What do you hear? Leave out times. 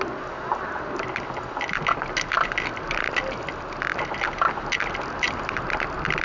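Rain pattering irregularly on a car's roof and windscreen, heard from inside the cabin, over a steady hiss of tyres on the wet road.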